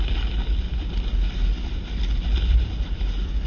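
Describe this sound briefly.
Snowboard sliding down a packed-snow trail, with a low wind rumble on the body-mounted action camera's microphone and the board's edge hissing over the snow.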